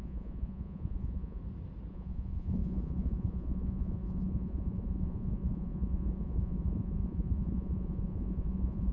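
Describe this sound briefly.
Car driving.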